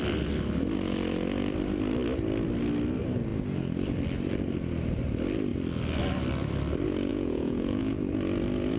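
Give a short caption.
Dirt bike engine revving under a rider, its pitch climbing and dropping again and again as the throttle is worked, heard close up from a helmet-mounted camera.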